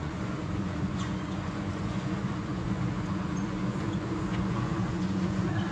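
Small engine of a vintage-style ride car running steadily at idle, a low even hum that grows a little louder in the second half.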